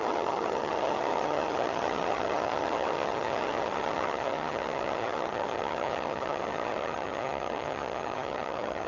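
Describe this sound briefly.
Freight train hauled by a DB class 151 electric locomotive passing close by.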